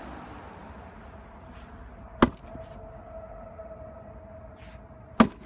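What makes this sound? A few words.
maul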